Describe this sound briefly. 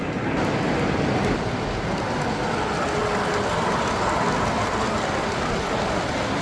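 Three-rail model trains running on the layout's track: a steady rushing rumble of metal wheels rolling on the rails.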